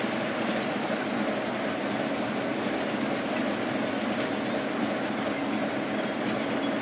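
Class 33 diesel locomotive's Sulzer engine running steadily at low revs, a continuous even hum with a broad mechanical rumble.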